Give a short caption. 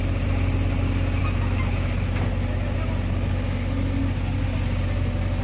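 JCB 3DX backhoe loader's diesel engine running steadily under load as the backhoe digs, heard close up from the operator's seat.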